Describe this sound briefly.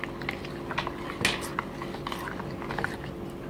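A hand squishing and stirring runny slime in a plastic toy mixer bowl. Faint scattered wet squelches and small clicks.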